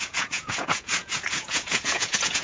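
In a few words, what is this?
scraping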